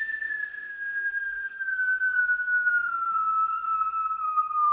Sound effects > Natural elements and explosions
FRWKRec-Blue Snowball Microphone, CU Skyrockets Whistling, Reverberant Nicholas Judy TDC
Skyrockets whistling with reverb.